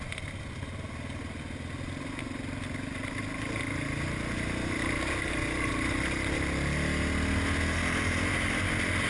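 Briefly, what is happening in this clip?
Dual-sport motorcycle engine running at low speed over a rutted dirt trail, with occasional knocks and rattles from the rough ground.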